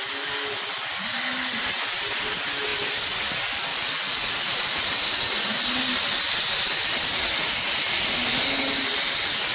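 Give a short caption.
Dairy milking machine running with a loud, steady hiss of vacuum and air.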